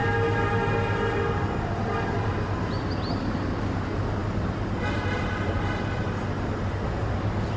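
Two long, steady horn blasts, the first about two and a half seconds long at the start and the second about two seconds long from halfway. They sound over a steady low traffic rumble. A few short, high, rising chirps fall between and after them.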